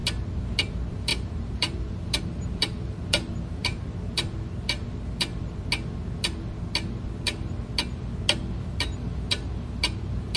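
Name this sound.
clock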